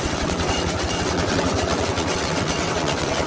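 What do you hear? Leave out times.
Two electric chaff cutters running together. Their single-phase motors and belt-driven flywheel blade drums make a steady whirring drone with a fast rattle as rice straw and green grass are fed in and chopped. A few sharp clicks stand out over it.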